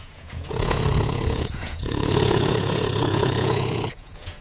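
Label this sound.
honey badger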